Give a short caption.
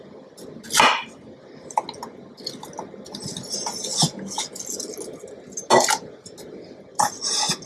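Kitchen knife dicing peeled apple on a bamboo cutting board: a scattered series of sharp knocks as the blade strikes the board, at uneven intervals.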